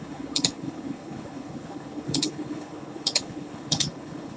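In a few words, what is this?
computer clicks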